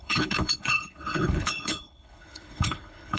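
Cleaned steel gearbox selector rails and selector forks from a David Brown 990 tractor clinking against one another as they are handled and laid down: a run of metallic clinks and knocks, some leaving a short ringing tone, the loudest about two and a half seconds in.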